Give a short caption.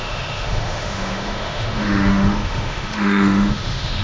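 American bullfrog calling.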